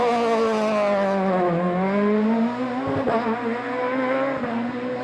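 Peugeot 306 rally car's engine accelerating out of a tight bend: the pitch jumps up, sags for a couple of seconds, then climbs again and holds a steady note as the car pulls away.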